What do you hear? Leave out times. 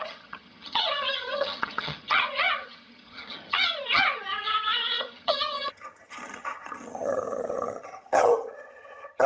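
Dogs barking, one after another.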